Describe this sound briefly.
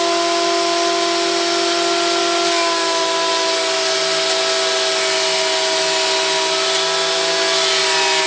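A benchtop planer-thicknesser and the shop vacuum on its dust port run together, loud and steady, while boards are fed through to plane them to thickness.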